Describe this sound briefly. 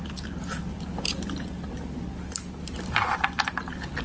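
Close-up eating of spiced sea snails: chewing and biting, with a few louder sucking or slurping bursts and many small clicks as the shells are handled and picked at.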